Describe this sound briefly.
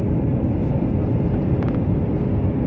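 Steady cabin noise of a jet airliner on descent: engine and airflow rumble, low and even, with a faint steady hum.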